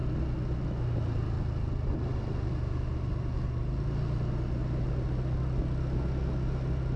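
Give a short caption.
Motorbike engine running while riding.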